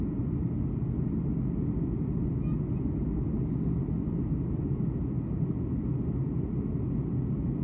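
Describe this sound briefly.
Steady, loud low cabin noise of a Boeing 737 MAX 8 during its climb after takeoff: its CFM LEAP-1B engines and the air rushing past the fuselage, heard from inside the cabin.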